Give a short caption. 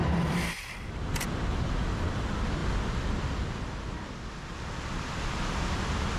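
A subway train running alongside the platform: a loud rumble with a steady motor hum.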